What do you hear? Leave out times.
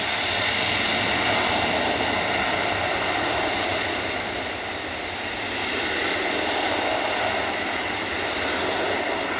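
Jet engines of a Turkish Airlines twin-engine wide-body airliner spooling up on the runway for takeoff.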